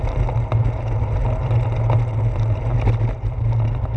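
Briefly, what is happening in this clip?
Bicycle rolling over a brick-paved street, heard through a handlebar-mounted camera: a steady low rumble of road vibration with constant fine rattling and clicking.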